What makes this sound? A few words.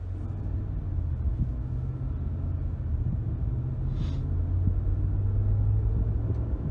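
car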